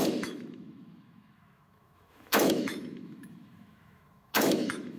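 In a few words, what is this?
rifle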